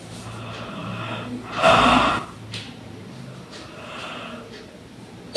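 A woman yawning. It is mostly near silence, with a faint breathy yawn about one and a half seconds in; near the end a loud voiced yawn begins.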